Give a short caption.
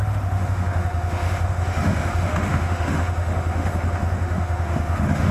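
Off-road vehicle engine running steadily at low revs, with rough, uneven mechanical noise over it.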